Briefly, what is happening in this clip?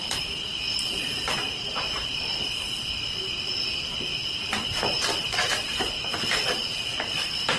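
Paper handled as an envelope is opened and its contents pulled out: faint, scattered crinkles and taps, over a steady high-pitched tone.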